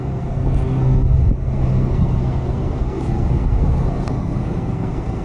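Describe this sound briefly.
Outdoor city ambience heard from high above: a steady low engine hum with a constant low rumble of distant traffic.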